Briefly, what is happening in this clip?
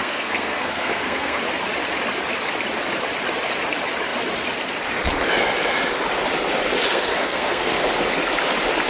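Steady rush of a flowing creek running high after rain.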